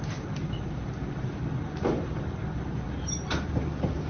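Steady low mechanical hum of bakery machinery, with a couple of short knocks, one about two seconds in and another about three and a half seconds in.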